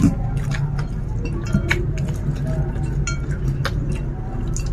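Fingers scooping and pressing food on a ceramic plate while eating by hand: scattered soft clicks and small wet scrapes against the plate, over a low steady hum.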